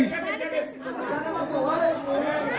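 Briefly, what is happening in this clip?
Several people talking at once in a large hall: overlapping chatter with no single clear voice.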